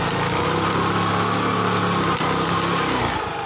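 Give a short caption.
Small motorcycle engine running at low revs.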